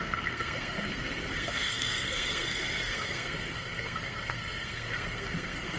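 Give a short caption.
Scuba diver breathing on a regulator, heard underwater.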